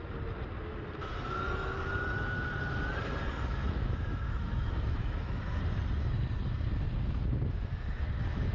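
Wind buffeting the microphone on a 72-volt Sur-Ron electric dirt bike riding at speed. A thin electric-motor whine comes in about a second in and steps up in pitch a couple of seconds later.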